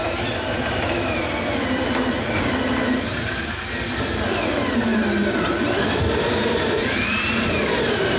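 Cordless drill boring into a pine board, its motor whine rising and falling in pitch as the load and trigger change.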